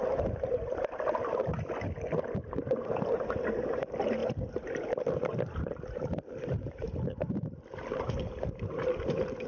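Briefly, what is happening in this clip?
Water churned by a swimmer, heard through a camera held underwater.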